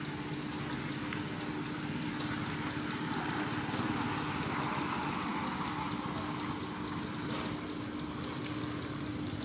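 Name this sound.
insects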